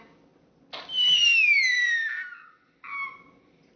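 Young child crying in a temper tantrum: one long, high wail that falls in pitch, starting about a second in, then a shorter cry near the end.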